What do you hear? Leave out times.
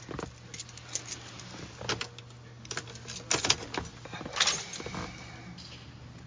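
A bunch of keys jangling and clicking at the truck's ignition, with scattered light knocks and rattles over a faint steady low hum.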